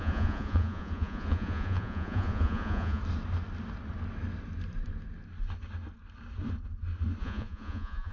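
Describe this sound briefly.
Wind rumbling and buffeting on a GoPro Hero 8's microphone during a fast ski descent, over the steady hiss of 4FRNT Devastator skis sliding on snow.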